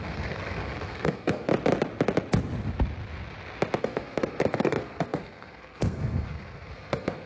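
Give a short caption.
Aerial fireworks display.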